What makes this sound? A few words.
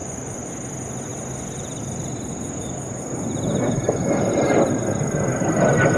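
jet aircraft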